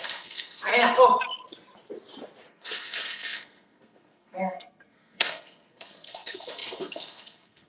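BMX bike ridden through a flatland combo on a concrete floor: stretches of tyre scuffing and light metal clicks from the bike, with a man's laughter and short wordless shouts in between.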